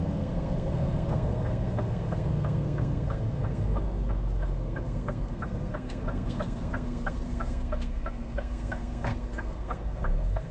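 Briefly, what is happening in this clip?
Scania P410 truck's diesel engine running steadily, heard from inside the cab.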